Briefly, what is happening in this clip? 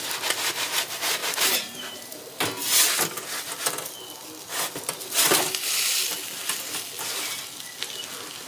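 Steady hiss and crackle of the wood fire in a rocket stove pizza oven. Over it, a metal pizza peel scrapes and knocks against the stone baking slab several times as it is worked under a pizza that is sticking.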